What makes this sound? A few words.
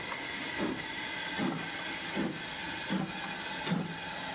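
steam locomotive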